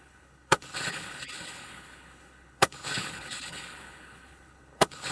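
Three loud gunshots about two seconds apart, each trailing off in a rumble of about a second: a competitor firing at field targets during a 3-gun stage.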